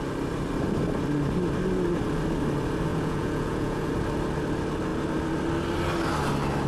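KTM RC motorcycle's single-cylinder engine running at cruising speed under light throttle, with its pitch shifting a little. Wind rushes over the microphone.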